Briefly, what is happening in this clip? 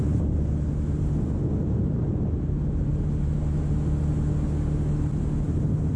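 Motorboat engine running steadily under way, with a steady hiss of wind and water over it.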